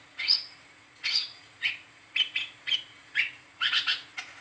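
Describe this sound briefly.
Brown-throated sunbird (kolibri kelapa) in its 'ngeriwik' chattering.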